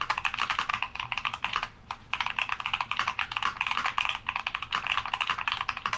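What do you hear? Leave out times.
Continuous typing on a stock Keychron Q60 mechanical keyboard with a gasket-mounted aluminium case and Gateron G Pro Red linear switches: a dense, steady run of keystroke clacks.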